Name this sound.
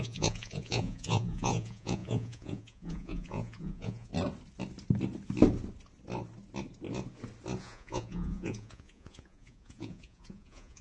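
pig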